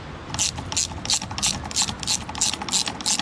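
Ratchet wrench clicking in quick, even clicks, about four a second, as it tightens the nuts of a handlebar U-bolt mount.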